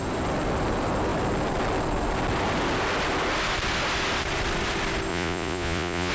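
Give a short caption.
Wind rushing loudly over the microphone as a ZMR250 racing quadcopter flies fast.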